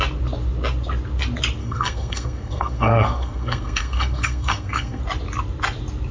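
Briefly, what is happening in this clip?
A man chewing a mouthful of grilled chicken and green papaya salad close to the microphone.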